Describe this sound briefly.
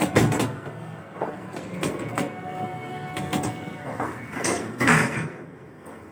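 Schindler 5400 AP elevator's sliding doors closing.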